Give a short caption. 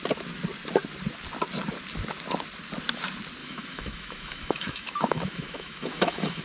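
Donkeys biting and chewing watermelon close by, a steady run of irregular wet crunches and snaps as the rind breaks.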